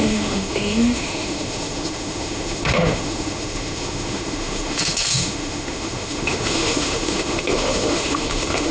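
Thick chicken curry simmering in a pan with a soft steady bubbling hiss. There is a sharp knock about two and a half seconds in and a short clatter of cookware near six seconds. Near the end a wooden spoon stirs through the thick sauce.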